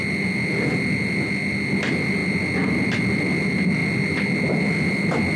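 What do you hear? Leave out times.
Crane's high-wind alarm buzzer sounding one steady high-pitched tone, the signal that the wind is above 21 m/s. Beneath it runs a low rumble, with scattered sharp clicks.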